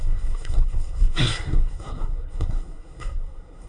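Low handling noise of hands working a needle and thread through thick paper, with one effortful exhaled breath about one and a half seconds in and a few light clicks later on.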